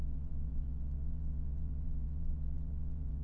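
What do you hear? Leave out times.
Hotpoint Aquarius washing machine giving a loud, steady mains hum while its drum stands still in water, during the soak and heating stage of the hand wash cycle.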